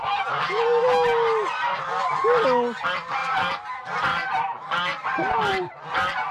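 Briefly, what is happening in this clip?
A flock of domestic geese honking, many calls overlapping without a break.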